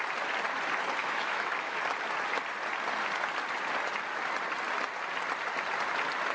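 A concert-hall audience applauding steadily, a dense, even clapping.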